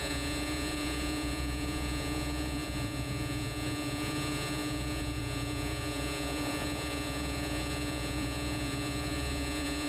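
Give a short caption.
Compass 7HV electric RC helicopter in flight, its motor, drive gears and rotor running at steady speed, heard close up from a camera mounted on its frame: a steady whine of several tones over rotor and vibration noise.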